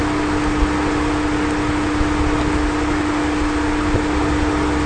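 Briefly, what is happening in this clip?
Steady background hum with one constant mid-low tone, over a low rumble and hiss: the noise floor of the recording, with no other sound in it.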